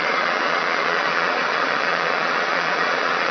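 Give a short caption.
CB radio receiver hissing with band static.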